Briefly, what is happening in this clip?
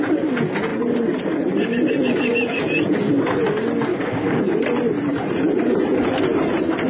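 Domestic racing pigeons cooing continuously in a small wooden loft, many low burbling coos overlapping.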